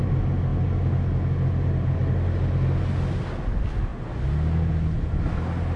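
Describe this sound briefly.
Toyota FJ Cruiser's 4.0-litre V6 running steadily at low revs while driving a rough dirt forest road. The engine pitch shifts a few times.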